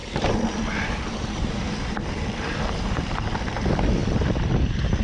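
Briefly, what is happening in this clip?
Mountain bike riding a dirt forest trail: tyres rumbling over the ground, with rattles and knocks as the bike hits bumps, and wind buffeting the camera microphone.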